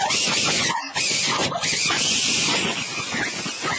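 Loud, raspy, distorted human laughter or snorting right up against the microphone, with brief breaks about a second in.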